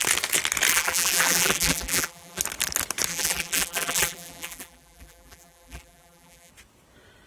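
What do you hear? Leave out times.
Foil wrapper of a 2018-19 Panini Prizm basketball card pack being torn open and crinkled.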